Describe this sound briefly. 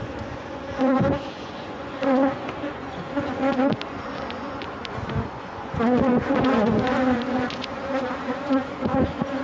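Honeybees buzzing around an opened hive, a steady hum that swells loud whenever bees fly close. Several sharp knocks and scrapes come from the metal hive tool working the wooden frames.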